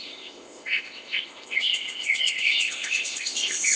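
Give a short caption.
A songbird singing.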